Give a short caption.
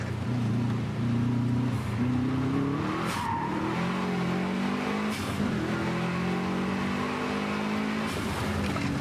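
Subaru Impreza WRX STI's turbocharged flat-four engine driven hard, heard from inside the cabin: the pitch climbs through each gear and drops at every shift or lift, over and over.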